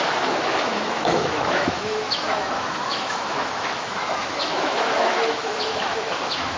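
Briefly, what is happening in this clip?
Pool water lapping and splashing as a polar bear swims with a blue plastic drum.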